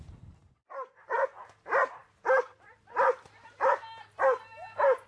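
A dog barking repeatedly: about eight loud barks at an even pace, nearly two a second, starting about a second in.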